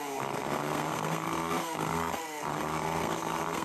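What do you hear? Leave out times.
Kioritz ECHO 302 two-stroke chainsaw on a test run: the throttle is blipped again and again.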